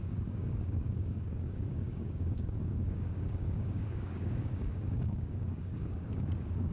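Cabin noise of a small light car driving slowly on a mountain road: a steady low engine and road rumble, with a few faint clicks.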